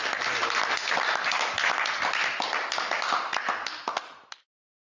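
Audience applauding, the clapping fading out over the last couple of seconds.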